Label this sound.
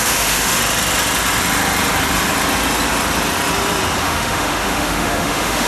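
traffic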